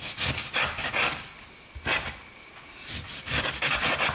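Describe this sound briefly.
Chef's knife slicing raw beef into thin strips on a wooden cutting board: the blade drawn through the meat and scraping the board, in repeated runs of strokes with short pauses between.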